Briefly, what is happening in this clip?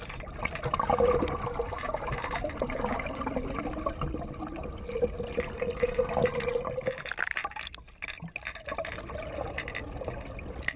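Water heard from below the surface of a swimming pool: a steady rush of water with gurgling that swells and fades irregularly.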